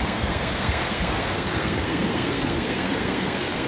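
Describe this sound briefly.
Steady rush of flowing water from a stream or waterfall.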